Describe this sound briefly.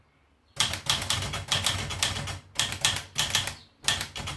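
Underwood 315 portable manual typewriter being typed on.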